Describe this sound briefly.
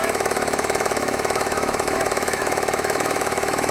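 Ultralight aircraft engine and propeller running steadily on a ground run.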